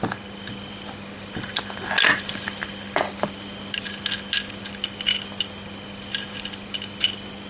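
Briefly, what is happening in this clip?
A plastic surprise-egg capsule is handled and pulled apart, giving sharp plastic clicks and snaps.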